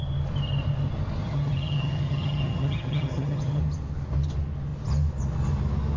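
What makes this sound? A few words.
RC truck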